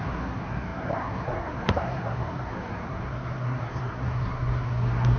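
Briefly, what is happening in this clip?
A few single basketball bounces on an asphalt court.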